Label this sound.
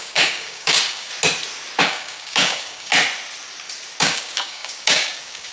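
wood chopping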